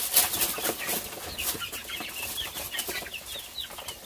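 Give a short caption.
A flock of chickens peeping and clucking without pause, many rapid high calls overlapping. Scattered knocks and rustling come through.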